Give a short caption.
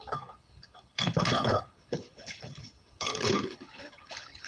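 Bowls and utensils knocking and scraping together while ingredients are handled.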